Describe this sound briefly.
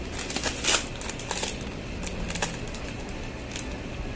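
Thin plastic bags crinkling and rustling in quick, irregular handling noises as the little bags are picked up and sorted.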